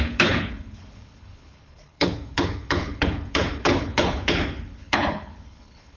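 Brass hammer tapping a carrier bearing shim into a Ford 8.8-inch differential housing, driving it home to preload the carrier bearings. Light, quick metal-on-metal strikes, each ringing briefly: a couple at first, then after a short pause a run of about three strikes a second, ending in a few fainter taps.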